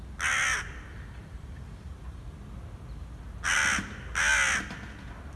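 Crow cawing three times: one harsh caw just under a second long near the start, then two more in quick succession about three and a half seconds in.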